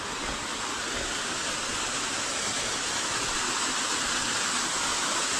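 Waterfall: the steady rush of falling water, growing gradually louder.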